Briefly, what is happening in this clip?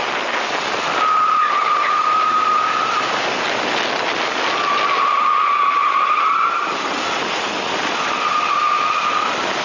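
1980 Ford Fiesta Supersport driven hard around a race circuit, heard from on board as engine, road and wind noise.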